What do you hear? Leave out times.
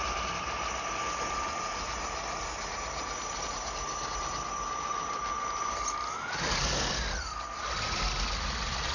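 Custom RC truck with its smoke and sound kits running: a steady whine that steps up in pitch a few times and settles back.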